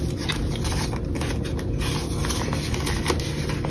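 A paper banknote and a clear plastic binder cash envelope being handled: light rustling with small scattered clicks as the bill is slipped into the pocket.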